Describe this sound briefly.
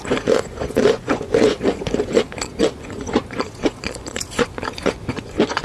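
Close-miked crunching and chewing of crispy battered fried chicken, steady crisp crackles throughout.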